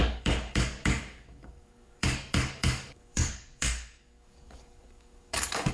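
Ball-peen hammer striking a wooden block held against a Farmall Super C hydraulic pump body in a vise: nine blows in two runs of four and five, driving the pump's internal parts out. Near the end, a brief clatter of loose metal pump parts.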